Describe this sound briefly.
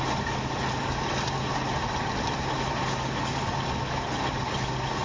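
New Holland CX820 combine harvester running steadily while cutting grain, heard from up on its header: a constant mechanical drone with a steady low hum.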